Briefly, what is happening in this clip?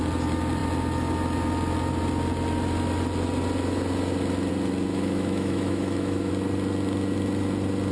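Schweizer 300 helicopter's piston engine and rotor running, heard from inside the cockpit.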